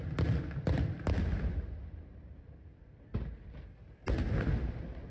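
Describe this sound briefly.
Daylight fireworks.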